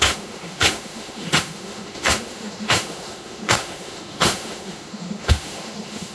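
A long-handled hoe striking the ground over and over in a steady rhythm, about three strokes every two seconds, as soil is dug out by hand for a foundation.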